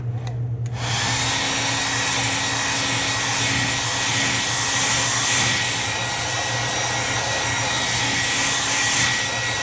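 Handheld hot-air blower switched on about a second in and blowing steadily with a high whine, heat-setting a fresh airbrushed paint coat on a fishing lure.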